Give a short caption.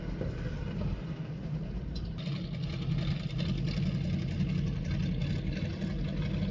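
Car engine running with a loud, steady low drone.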